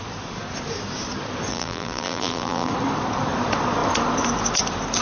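Mostly quiet hand work on a motorcycle disc-brake caliper, with a faint steady high-pitched whine throughout. From about three and a half seconds in come a few small metal clicks, one sharper than the rest, as the greased piston is worked into the caliper body.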